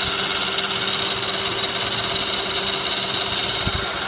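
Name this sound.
car engine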